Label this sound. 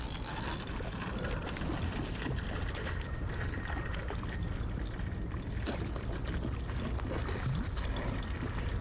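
fish splashing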